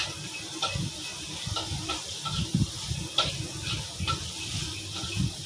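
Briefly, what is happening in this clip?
Chopped chilies and shallots sizzling in a wok as they are stir-fried, with a metal spatula scraping and clicking against the pan every so often.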